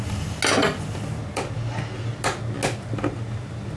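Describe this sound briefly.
Melted plastic being scraped and picked off a glass hob top with a knife blade and fingertips: scattered ticks, taps and short scrapes.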